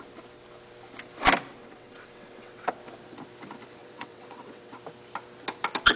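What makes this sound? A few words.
wrench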